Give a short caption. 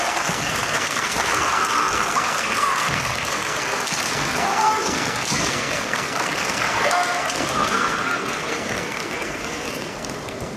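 Hall audience applauding, the usual response to a scored point in a kendo bout.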